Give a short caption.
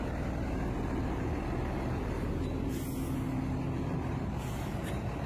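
John Deere 8410T track tractor's diesel engine running steadily while stuck in deep mud, with a few brief high hisses over it.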